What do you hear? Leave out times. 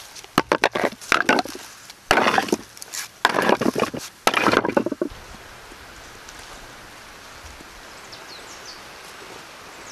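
Flat stone slabs knocking and clattering against each other as they are handled and set down on a pile.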